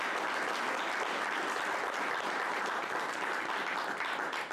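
Audience applauding, a dense sustained clapping that dies away suddenly near the end with one last clap.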